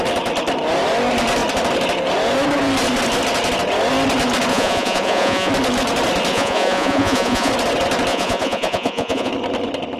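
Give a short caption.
Audi RS3's five-cylinder engine and sports exhaust.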